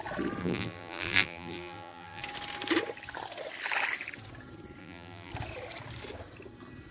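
Shallow water sloshing and trickling at a sandy shore, in irregular surges with a few sharper splashes.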